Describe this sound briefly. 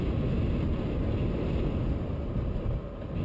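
Wind buffeting the microphone of a camera on a moving bicycle, a gusty low rumble.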